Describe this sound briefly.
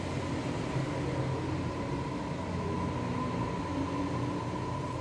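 Taiwan Railways EMU500-series electric commuter train (EMU583+EMU585) pulling out of an underground station platform: the rumble of the cars rolling past under a steady motor whine.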